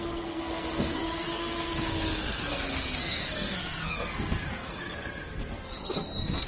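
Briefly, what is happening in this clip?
Electric fishing reel's motor winding in line with a steady whine.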